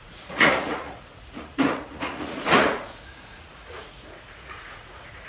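A wheeled hospital overbed table being handled and rolled into place: a few short scraping knocks, then a louder clattering rattle of its metal frame near the end.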